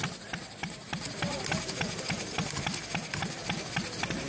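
Scale-model stationary gas engine with twin flywheels running, a regular exhaust beat about four times a second with light mechanical clicking from its valve gear.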